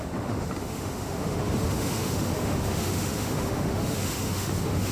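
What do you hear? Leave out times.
Motorboat engine running steadily at towing speed, with wind buffeting the microphone and the rush of water from the wake.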